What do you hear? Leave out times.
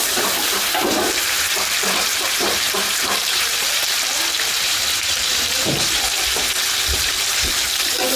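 Diced eggplant frying in a steel wok, a steady sizzle.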